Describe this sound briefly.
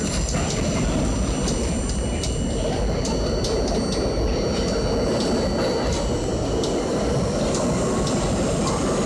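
R32 subway car running through a tunnel, heard from inside: a loud, steady rumble of wheels and running gear on the rails, with scattered clicks over rail joints and thin, high-pitched ringing tones from the wheels on the rails.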